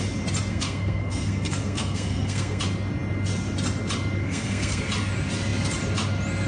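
PCB guide-hole drilling machine running: a steady low hum with sharp clicks about twice a second.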